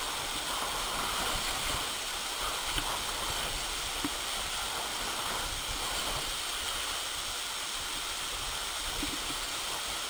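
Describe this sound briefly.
Steady rushing hiss of skis sliding and scraping over snow during a downhill run, with wind rumbling on the camera's microphone.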